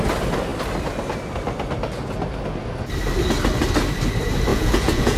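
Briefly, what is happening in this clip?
Subway train running, heard from inside the car: wheels clattering and the car body rattling with many quick clicks.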